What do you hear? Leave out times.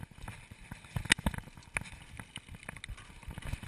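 Mountain bike ridden over a dirt singletrack: a low rumble of tyres rolling on the trail, broken by frequent irregular knocks and rattles as it hits bumps.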